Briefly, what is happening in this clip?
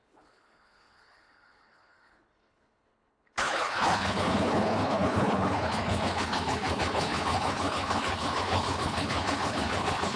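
A few faint clicks.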